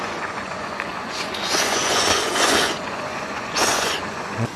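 A man slurping hot instant noodles off chopsticks: one long slurp in the middle and a shorter one near the end, over the steady hiss of a portable gas stove burner.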